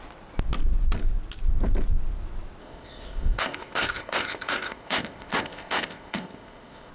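Sharp metallic taps and knocks on an olive shaker's head, working at a broken carbon-fibre finger piece stuck inside. There are a few taps, then a quicker run of about nine. A low rumble lies under the first taps.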